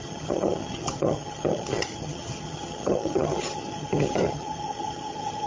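White plastic baby-bottle sterilizer container knocking and clattering as it is handled and scrubbed at a kitchen sink: a string of irregular knocks, the loudest about four seconds in.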